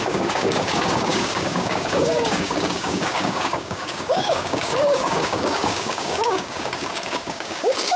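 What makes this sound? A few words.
puppy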